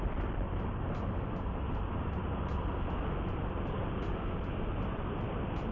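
Steady rush of wind over a handlebar-mounted camera's microphone, with a scooter's engine and tyre noise underneath, riding at a constant speed of about 50 km/h.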